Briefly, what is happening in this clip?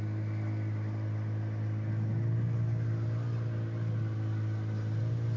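Outboard motor running at a steady cruising speed, driving an inflatable rescue boat along a river: a steady engine drone that wavers slightly in pitch a few times.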